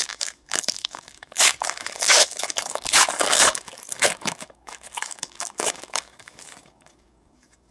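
Foil-lined wrapper of a basketball trading card pack being torn open and crinkled by hand: a run of irregular crackles and rips that stops about six and a half seconds in.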